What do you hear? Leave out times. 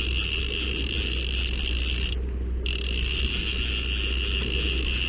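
Conventional saltwater fishing reel being cranked steadily as a hooked fish is reeled in, its gears turning, over a steady low rumble.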